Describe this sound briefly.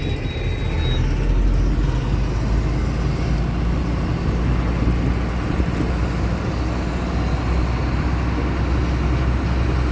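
Diesel truck engine running as the truck pulls away in low gear and drives on through traffic. The engine note shifts up and down a few times.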